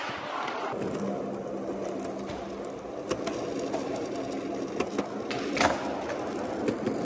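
Skateboard wheels rolling over a smooth concrete floor with a steady rumble, with a few sharp clacks of the board, the loudest about six seconds in. The hard walls and low ceiling of a parking garage give it an echo.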